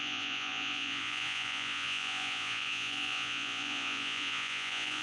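Steady high-pitched drone of an insect chorus, with short low hums coming and going several times.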